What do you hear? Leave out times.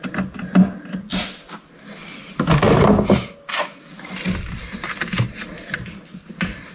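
Hands working cables and a zip tie around a snowmobile engine's power valves: scattered sharp clicks and taps.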